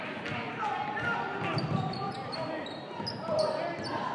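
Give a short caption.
Basketball crowd in a gymnasium, many voices shouting and cheering over one another, with a basketball bouncing on the hardwood court in the hall's echo.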